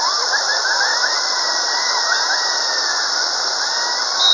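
Whitewater rapids rushing steadily around rocks, with faint voices calling out over the noise of the water.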